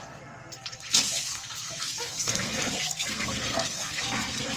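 Kitchen tap running into a stainless-steel sink while hands wash something under the stream. The water sound starts about a second in and then runs steadily.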